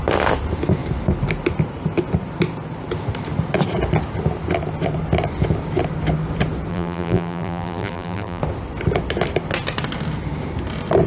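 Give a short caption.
Toy plastic screwdriver turning out the wheel screws of a plastic toy loader: scattered clicks and scrapes of plastic on plastic, with plastic wheels and parts knocking on a wooden table top.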